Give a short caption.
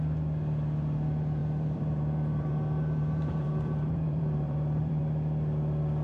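Kubota mini excavator's diesel engine running steadily under working revs while the bucket digs out a beaver dam, with a faint hydraulic whine over the engine note.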